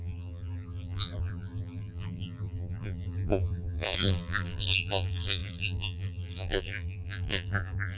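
Small white paperboard retail box of a Xiaomi power bank being worked open by hand: irregular light clicks and taps of card flaps and edges under the fingers, busiest about three and a half to four and a half seconds in.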